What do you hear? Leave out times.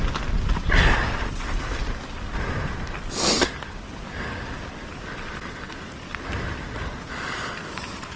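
Mountain bike riding over a dirt trail, with steady wind rumble on the camera microphone and tyre and trail noise.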